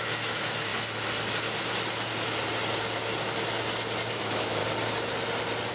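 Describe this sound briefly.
Claas Tucano combine harvester running steadily while cutting grain: a continuous diesel engine hum under a broad, even rushing noise.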